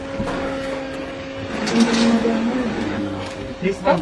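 Indistinct voices of people talking in the background, louder about halfway through, over a steady hum.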